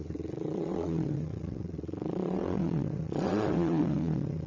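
Suzuki Satria F150's single-cylinder four-stroke engine, fitted with a PE28 carburettor and a Lonerider aftermarket exhaust, revved up and down three times, the last rev the highest and loudest.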